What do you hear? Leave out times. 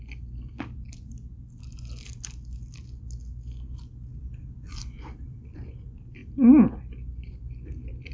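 Close-up chewing and crunching of crispy fried chicken, a run of irregular crisp crackles over a steady low hum.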